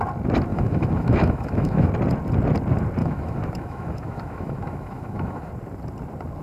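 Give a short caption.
Riding a recumbent cycle over a paved promenade.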